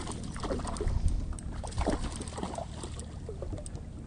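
Hooked thick-lipped grey mullet splashing at the water's surface: irregular small splashes and gurgles, busiest in the first couple of seconds and dying away, over water lapping against the pontoon and dinghy.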